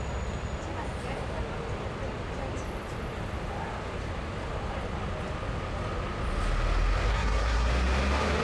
In the bus transfer station, Traffic Sound
Zoom H4n +Rode NT4